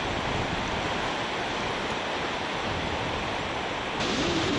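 Steady wash of ocean surf with wind on the microphone. About four seconds in, a louder whooshing sound builds and sweeps upward.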